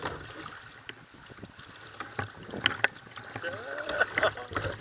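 Sea water slapping and splashing against a kayak, with scattered knocks and taps on the hull, and a short vocal sound about three-quarters of the way through.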